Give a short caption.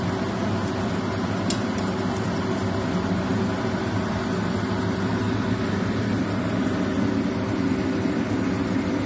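A steady machine hum with a constant tone under an even rushing noise.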